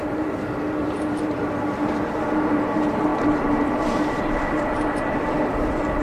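Boeing 747 Dreamlifter's jet engines running as the aircraft taxis: a steady rushing hum with a whine held on several fixed pitches.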